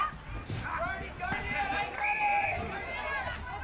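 Voices shouting and calling out during play on a football ground, with one long, high, held shout a little past the middle.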